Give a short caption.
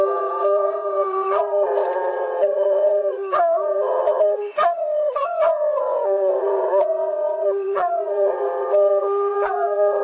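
Two wolf-like canines howling together in overlapping long, held notes. One voice stays steady and lower while the other slides and wavers in pitch above it.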